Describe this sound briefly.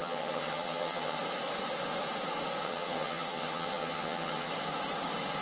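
Air hissing steadily out of a tire through a brass screw-on tire deflator fitted to the valve stem, airing the tire down from about 25 psi toward 20 psi.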